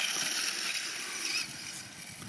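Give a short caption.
Venom VMX 450 brushless electric RC dirt bike running across rough grass.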